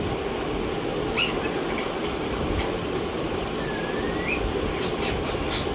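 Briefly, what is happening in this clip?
Rose-ringed (Indian ringneck) parakeet whistling.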